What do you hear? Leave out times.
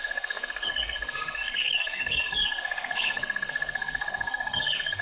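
Bush ambience of wild birds chirping with quick down-sweeping calls over a long, steady high trill.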